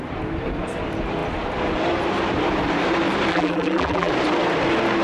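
Sprint car V8 engines running at speed on the dirt track. The sound grows louder over the first two seconds as cars come closer, then holds as a steady engine note.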